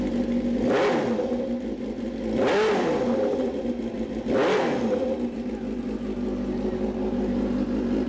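2005 Suzuki GSX-R600 inline-four engine idling, revved in three quick throttle blips about two seconds apart, then settling back to a steady idle.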